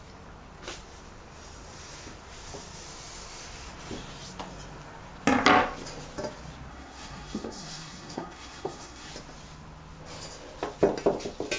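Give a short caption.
Handling sounds in a round steel baking tray: a pastry brush and hands rubbing over the metal, and a thin phyllo sheet rustling as it is laid in and pressed down, with a few louder knocks against the tray.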